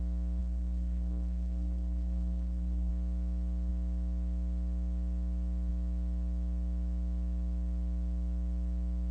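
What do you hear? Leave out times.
Steady electrical mains hum: a low, unchanging drone with a stack of overtones. No other sound is heard over it.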